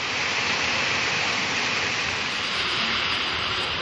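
Heavy rain falling steadily, an even hiss that swells up in the first half second.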